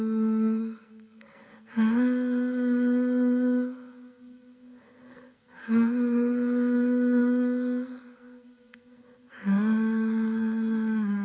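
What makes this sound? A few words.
humming voice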